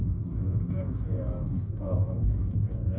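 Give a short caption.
Steady low rumble of a car's engine and tyres heard from inside the cabin while driving slowly along the road, with faint voices now and then.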